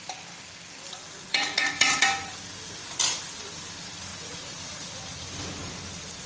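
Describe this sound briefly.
Karela chicken masala sizzling gently in an aluminium pot.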